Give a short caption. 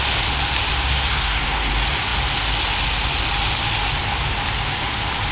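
Shrimp, squid and mussels sizzling in a frying pan with garlic and chili, a steady hiss. It is broken by a few sharp knocks and clicks as the pan is stirred with a wooden spatula.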